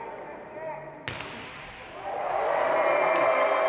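A volleyball struck hard once about a second in, over voices in a large hall. From about two seconds in, a much louder sustained din with steady held tones takes over as the point is won.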